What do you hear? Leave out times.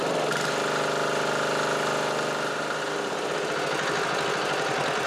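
Chinese-made 196cc 168F single-cylinder air-cooled diesel engine running steadily on its first start, running well.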